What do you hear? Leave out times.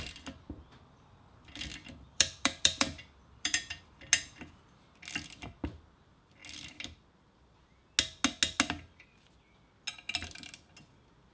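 Ratcheting torque wrench clicking in short runs of quick clicks, again and again, as the motor's mounting nuts are tightened to 15 foot-pounds.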